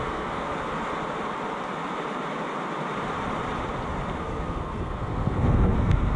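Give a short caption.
Heavy rain pouring in a storm, a steady hiss.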